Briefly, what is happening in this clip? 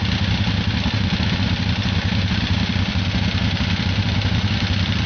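ATV engines idling steadily.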